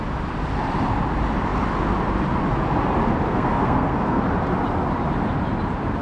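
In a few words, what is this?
traffic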